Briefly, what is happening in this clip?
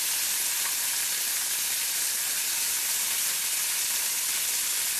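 Boiled babool pods going into hot oil and mustard seeds in an aluminium frying pan, sizzling loudly and steadily as they are stirred with a spatula.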